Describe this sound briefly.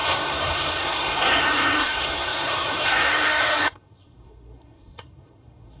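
Black & Decker plunge router running as it routes wood: a steady motor whine whose pitch dips and recovers several times.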